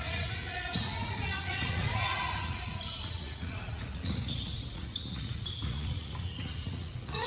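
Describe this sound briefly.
Basketballs bouncing on a hardwood gym floor during a game, with indistinct calls from players and spectators echoing in the large hall.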